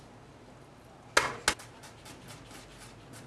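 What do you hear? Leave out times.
Chef's knife chopping vegetables on a plastic cutting board.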